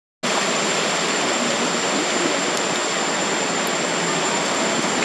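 Steady outdoor ambience: an even hiss with a thin, steady high whine running through it, after a split-second dropout to silence at the very start.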